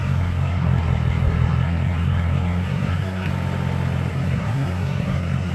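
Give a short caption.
Yanmar F215 compact tractor's diesel engine running steadily while it pulls a rotary tiller through a flooded paddy.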